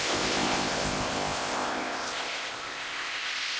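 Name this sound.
sea waves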